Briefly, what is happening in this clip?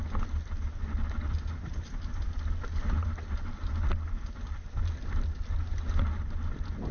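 Mountain bike descending a rough dirt and stone trail: a steady wind rumble on the microphone with constant irregular rattling and clattering from the bike jolting over stones and ruts.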